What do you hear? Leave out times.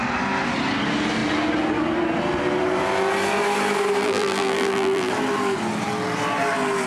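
Late model stock car V8 engines racing on a short oval track.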